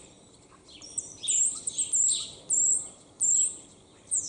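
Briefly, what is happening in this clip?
Two male European starlings singing: a near-continuous run of short chirps, clicks and whistles.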